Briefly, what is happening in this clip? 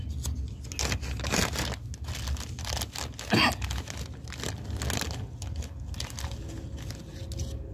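Parts of a truck brake valve and a plastic repair-kit bag being handled on a workbench: crinkling plastic and scattered knocks and clicks of metal parts over a low steady hum.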